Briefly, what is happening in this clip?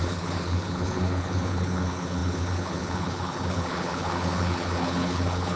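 The Hexa electric vertical-takeoff multirotor's eighteen motors and propellers running steadily in a hover.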